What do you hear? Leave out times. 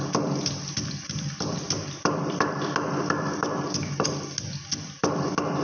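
Pestle pounding fresh ginger in a stone mortar.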